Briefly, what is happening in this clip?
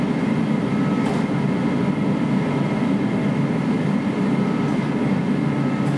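Gas forge burners running with a steady, loud roar and a thin steady whine above it, while a sword blade heats inside; a few faint metallic ticks come through now and then.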